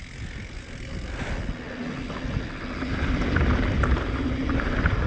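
Wind buffeting the microphone and mountain-bike tyres rolling over dirt and loose gravel as the bike picks up speed downhill, growing steadily louder. A few light ticks and rattles can be heard in the second half.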